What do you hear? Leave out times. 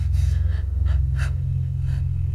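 A woman's quick, shaky, frightened gasping breaths, with two short whimpers that fall in pitch, over a low steady hum.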